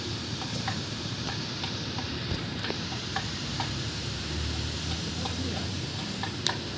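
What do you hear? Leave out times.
Steady outdoor background hiss with scattered faint ticks and clicks.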